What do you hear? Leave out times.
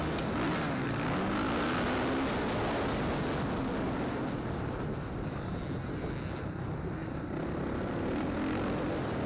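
Motocross dirt bike engines being ridden hard, the pitch repeatedly rising and falling as the throttle is opened and closed, heard from a camera on a moving bike close behind other bikes.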